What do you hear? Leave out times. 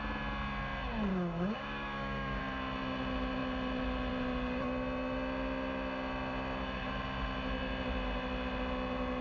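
Racing motorcycle engine heard from an onboard camera, running hard at high revs.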